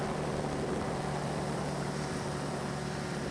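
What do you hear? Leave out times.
Light propeller aircraft's engine droning steadily in flight, heard from an open cockpit with a rush of air.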